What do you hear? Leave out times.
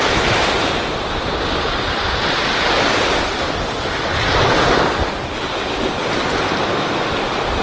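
Calm ocean surf: small waves washing up on a sandy beach.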